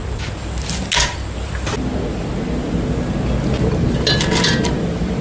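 A single sharp tap about a second in, then a short run of light clicks and clinks near the end as sliced onion drops into a steel pressure cooker onto raw beef. Under these sits a low steady hum.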